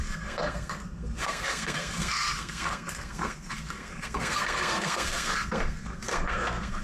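Hands working open a small cardboard box: cardboard flaps rubbing and scraping, with scattered small clicks and taps.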